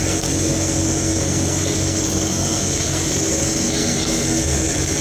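Steady outdoor street ambience: a low mechanical hum holding a constant pitch, under a steady high hiss. A few faint short chirps come through it, scattered.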